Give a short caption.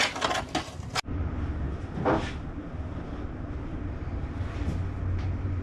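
Handheld rotary tool cutting through a plastic truck grille, running in short on-off bursts with a squeal as the wheel bites the plastic.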